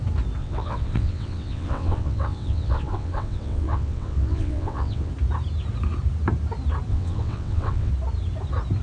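Chickens clucking faintly, many short calls scattered through, with high thin chirps over them, above a low rumble.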